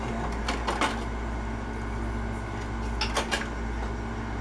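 Two short clusters of light clicks and clinks, about a second in and again a little past three seconds: a canning lid being taken out of a pot of warm lids and set onto the rim of a filled glass canning jar.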